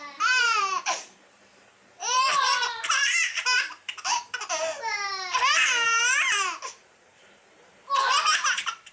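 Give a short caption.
A baby laughing in repeated bouts of high-pitched laughter, the pitch sliding up and down, with short pauses between the bouts.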